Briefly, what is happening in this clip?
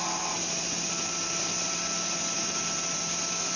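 Mitsubishi Heavy Industries µV1 micro milling machine running: a steady whirring hiss with several steady tones.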